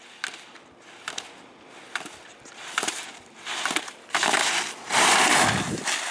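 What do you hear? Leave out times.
Slalom skis carving turns on hard-packed snow.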